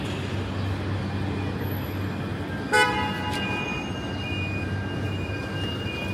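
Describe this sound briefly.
Street traffic with a steady low engine hum.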